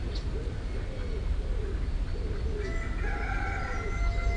Brussels, Parc Pierre Paulus, Ducks Goose and Jar - Brussels, Parc Pierre Paulus, Ducks, Cock, general ambience
Brussels, Parc Pierre Paulus, Ducks, Cock, general ambience.